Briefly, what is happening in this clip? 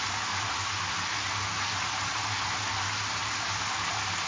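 Handheld shower head spraying into a filling bathtub: a steady, even rush of falling water splashing into the bath water.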